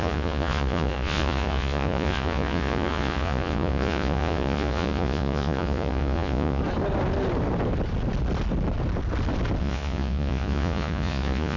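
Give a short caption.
Heavy wind buffeting on the microphone: a loud, steady rumbling roar that drowns out the street sounds.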